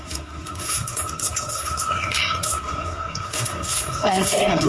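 Metal coins clicking and clinking together as they are picked up and sorted by hand on a bed, in light scattered clicks; a voice starts near the end.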